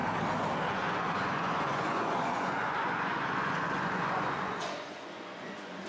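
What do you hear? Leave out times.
City street traffic: a steady noise of cars driving past.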